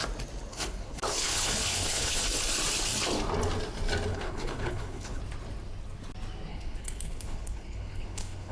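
Knife chopping on a wooden cutting board, then a tap running water into a metal pot of boiled duck eggs for about two seconds, the loudest sound. Then faint clicks and crackles of eggshells being cracked and peeled by hand.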